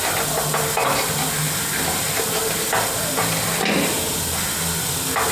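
Light taps and scrapes of a steel plate being shifted against a riding mower's sheet-steel frame, with one sharper knock a little before four seconds in.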